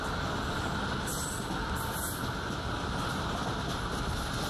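Steady running noise of a passenger train on the move, wheels on the rails, heard from on board.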